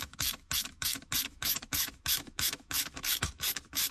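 Phillips screwdriver tightening a machine screw into a center-console armrest base plate, clicking in a steady rhythm of about three to four sharp clicks a second as it is turned.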